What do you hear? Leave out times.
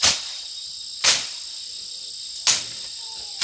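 A hand tool chopping through weeds and grass.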